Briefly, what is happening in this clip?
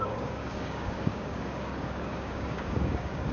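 Golden retriever puppies whimpering.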